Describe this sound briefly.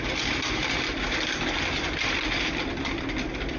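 Paper rustling and crinkling in short, irregular bursts as sheets are handled and a wad of paper is wiped around a frying pan, over a steady low hum.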